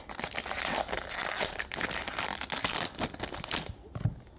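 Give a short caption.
Trading-card pack wrappers, 2018 Panini Classics football packs, being torn open and crinkled by hand. The crackling and rustling comes in repeated bursts with short pauses between them.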